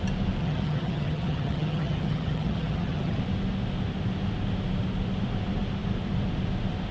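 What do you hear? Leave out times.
Steady, deep hum of a kitchen ventilation fan.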